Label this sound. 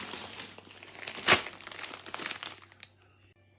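plastic packaging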